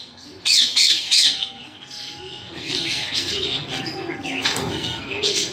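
Rose-ringed parakeet screeching: three loud, sharp calls that fall in pitch, about half a second in. Quieter chirping of other small aviary birds follows.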